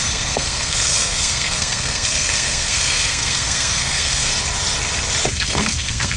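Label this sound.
hose sprayer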